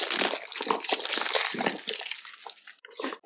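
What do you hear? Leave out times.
Packaging of a smartwatch retail box being cut open, torn and unfolded by hand: a run of sharp clicks and crinkling.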